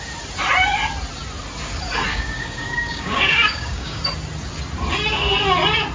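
A pet animal's high, whining calls, several short ones that fall in pitch, coming every second or two, with a longer one near the end.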